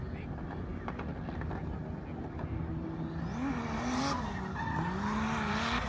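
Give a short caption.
A drift car's engine revving up and dropping back over and over as it slides around the course.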